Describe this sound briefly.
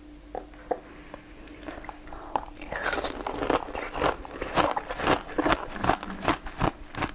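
A person bites and chews a green bird-shaped sweet.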